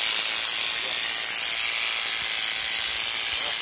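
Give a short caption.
Corded electric animal clipper running with a steady buzz as it shears through a dog's thick, woolly coat.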